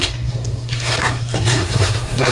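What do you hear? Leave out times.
Rustling and light clicks of hands handling ingredients and their plastic packaging in and around a metal cooking pot, with a few louder knocks. A steady low hum runs underneath.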